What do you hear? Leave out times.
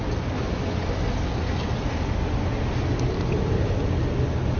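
Steady low rumbling outdoor background noise, with a few faint clicks of a Scottish terrier gnawing a steak bone.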